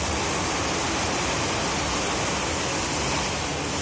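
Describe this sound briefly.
Running noise heard inside an 81-717.5 metro car under way through a tunnel: a loud, steady rush and rumble of wheels on rail.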